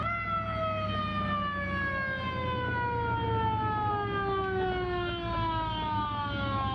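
Fire truck siren rising sharply in pitch in its first moment, then sliding slowly and steadily down in pitch as it winds down.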